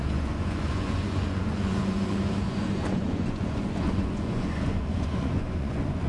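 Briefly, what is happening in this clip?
Mercedes-Benz O-500M coach's diesel engine running under way, heard from the driver's end of the bus along with road and body noise.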